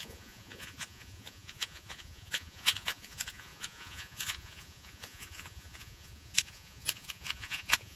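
Hard plastic toy truck parts clicking and knocking against each other as they are handled and snapped together by hand: irregular sharp clicks, a few louder ones about two and a half seconds in and again near the end.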